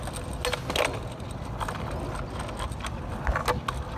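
Two sharp clicks close together about a second in, then a few lighter ticks near the end, over a faint steady outdoor background.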